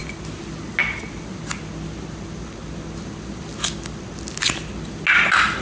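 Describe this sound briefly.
A spoon and small plastic slime tubs being handled: scattered clicks and taps, with crackly, crunching scrapes as clay is scooped out with the spoon.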